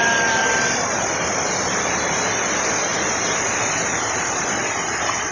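Steady rush of a waterfall and its stream pouring over rocks. A voice holds one drawn-out note for about the first second, then only the water is left.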